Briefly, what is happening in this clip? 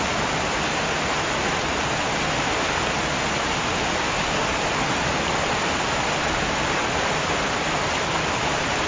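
Steady rush of water flowing over the rocks of a shallow stream.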